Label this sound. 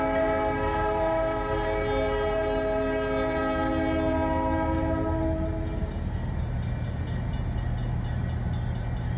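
locomotive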